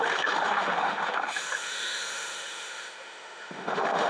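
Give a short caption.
Scuba diver breathing through a regulator underwater: a short high hiss on each inhale.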